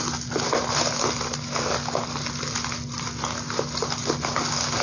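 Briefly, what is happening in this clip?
Plastic bubble wrap crinkling and rustling as it is handled and unwrapped, with scattered small crackles, over a faint steady hum.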